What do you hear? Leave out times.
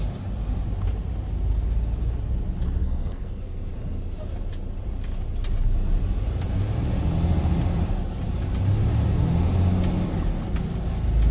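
Semi truck engine running with road noise: a steady low rumble that swells and eases several times.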